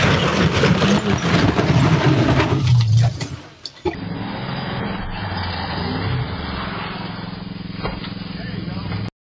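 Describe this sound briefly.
Audio from crash-camera clips cut one after another.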